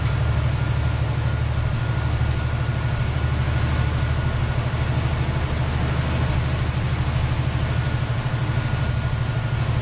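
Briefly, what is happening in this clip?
Cummins ISL9 diesel engine and drivetrain of a New Flyer Xcelsior XD40 transit bus, heard from the rear of the passenger cabin while the bus is under way: a steady low drone with a faint high whine that comes and goes.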